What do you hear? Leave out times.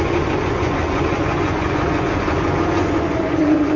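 Narrow-gauge diesel locomotive running steadily close by.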